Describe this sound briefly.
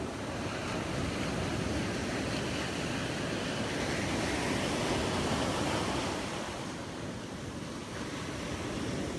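Ocean surf breaking and washing up a sand beach.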